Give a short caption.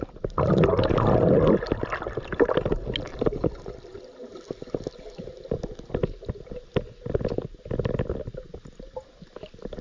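Muffled underwater gurgling and bubbling with many small clicks and crackles, as heard by a camera in the water on a spearfishing dive.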